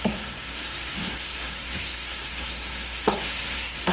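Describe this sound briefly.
Vegetables and chicken sizzling in oil in a large wok while a spatula stir-fries them.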